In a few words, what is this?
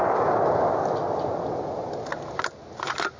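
gunshot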